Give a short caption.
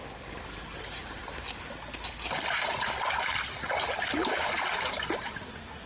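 Shallow stream trickling steadily, broken by three spells of splashing and clatter.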